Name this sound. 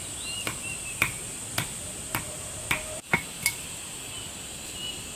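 insects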